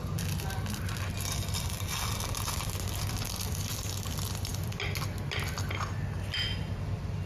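A hot non-stick frying pan hissing as a pan-fried dumpling is slid out onto a ceramic plate, with three sharp clicks of the pan against the plate about four and a half to six and a half seconds in.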